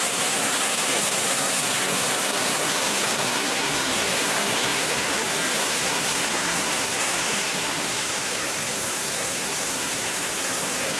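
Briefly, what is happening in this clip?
Steady rush of falling water from the Manojlovački slapovi waterfalls.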